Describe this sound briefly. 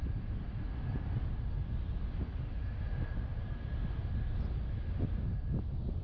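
Wind buffeting the microphone: a loud, heavy low rumble that gusts unevenly.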